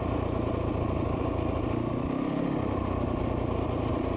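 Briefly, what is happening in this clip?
Small motorbike engine running steadily under way.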